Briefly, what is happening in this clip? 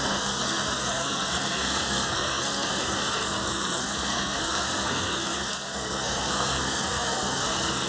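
High-pressure washer running, its water jet hissing as it blasts dirt off the finned condenser coils of an air-cooled chiller, over a steady machine hum.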